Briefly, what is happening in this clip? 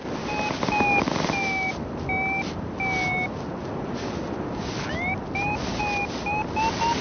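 Paragliding variometer beeping over wind rushing past the microphone. The beeps come in a short run, pause.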